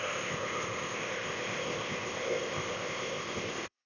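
VonShef electric hand mixer running at a steady speed, its beaters creaming butter and sugar in a glass bowl. The sound cuts off suddenly just before the end.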